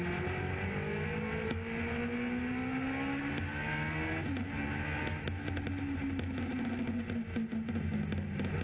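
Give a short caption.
Racing sidecar outfit's engine heard from its onboard camera, loud and continuous, the revs climbing and falling several times as it accelerates and slows, over a steady rushing noise.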